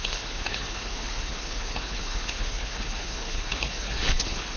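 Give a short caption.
Steady microphone hiss and a low mains hum, with about ten faint computer-mouse clicks scattered through.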